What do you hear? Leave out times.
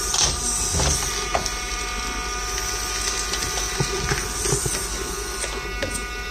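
Orlandoo Hunter 1/32 micro crawler's N20 105 rpm geared motor whining steadily as the truck crawls over rocks and gravel. Scattered sharp clicks and knocks from the tyres and chassis on stone.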